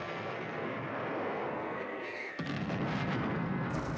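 Heavy artillery fire and shell explosions in a dense, unbroken rumble of battle noise, with a brief whistle near the middle. About two and a half seconds in it turns heavier and deeper.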